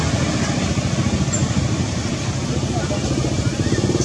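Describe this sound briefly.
A motor vehicle engine running nearby, its pitch rising and falling slowly a few times.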